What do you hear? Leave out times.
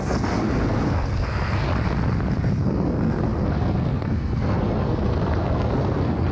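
Loud, steady wind noise on the microphone of a skydiver's camera as air rushes past during the descent.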